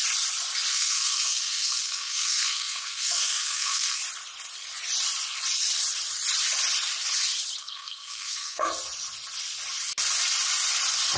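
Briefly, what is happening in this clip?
Food frying in hot oil in a pan.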